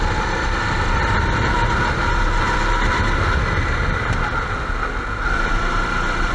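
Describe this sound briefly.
Several go-kart engines running hard on a track, overlapping. Their pitch rises and falls again and again as the karts accelerate and lift off.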